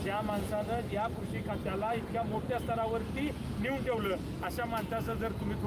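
A man speaking without pause, with steady road traffic noise underneath.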